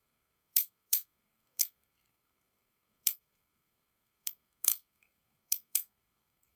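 Sharp plastic clicks from a Transformers Masterpiece MPM-11D Ratchet action figure as its legs and arms are moved and snapped into place. There are about eight separate clicks, the loudest about five seconds in.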